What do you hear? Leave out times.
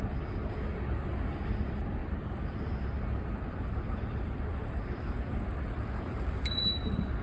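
Steady low rumble of harbour wharf ambience with the hum of ferry engines.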